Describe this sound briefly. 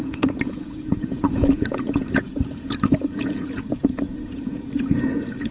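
Water heard with the phone swimming among sea turtles, most likely underwater: a steady low hum with many scattered crackling clicks.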